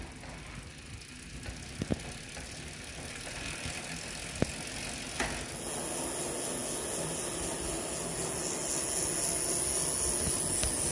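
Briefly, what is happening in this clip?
Shimano SLX FH-M678 rear hub freewheeling as the wheel spins, its pawls ticking.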